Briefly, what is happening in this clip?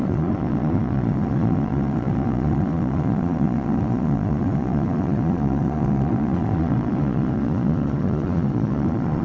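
Steady, deep cabin noise of a jet airliner in cruise, heard at a window seat over the wing: an even, unbroken sound of engines and airflow.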